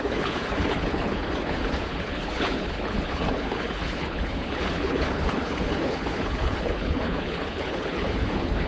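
Wind buffeting the microphone over waves washing and splashing against breakwater rocks, a steady rushing noise.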